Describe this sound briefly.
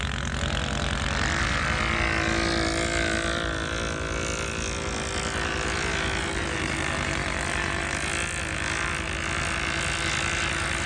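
ATV engine running continuously, its pitch rising and falling a few times as the quad is driven through deep snow.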